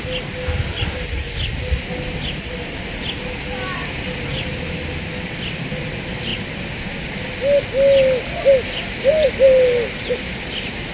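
A dove cooing: a short run of about six low, rounded coos starting nearly eight seconds in. Under it, faint high chirps repeat about every three-quarters of a second.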